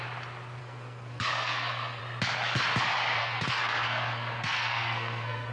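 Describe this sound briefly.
Several hunters' shotguns firing at flying ducks in irregular volleys of sharp reports, each shot trailing off in a long rolling echo.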